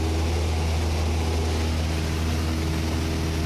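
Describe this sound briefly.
Piston engine and propeller of a single-engine high-wing light aircraft droning steadily in flight, heard from inside the cockpit.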